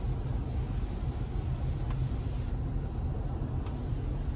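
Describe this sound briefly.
Steady low road rumble and wet-tyre hiss heard inside the cabin of an electric Tesla Model Y cruising at highway speed on rain-soaked pavement, with no engine note.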